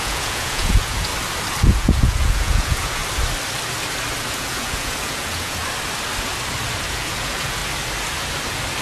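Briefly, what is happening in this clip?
Steady rain falling, an even hiss.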